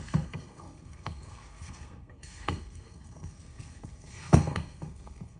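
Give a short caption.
Silicone spatula folding chopped apples into a stiff, dense batter in a glass mixing bowl.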